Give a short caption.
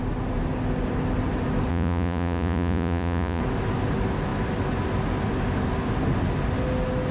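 Heavy diesel engines of a Roadtec asphalt paving machine and a dump truck running steadily as the truck unloads asphalt into the machine.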